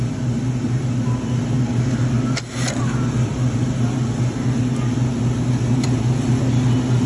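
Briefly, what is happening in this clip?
Steady low machine hum at a self-serve soda fountain, with stretches of hissing as soda pours from the dispenser nozzle into a paper cup and fizzes up into foam.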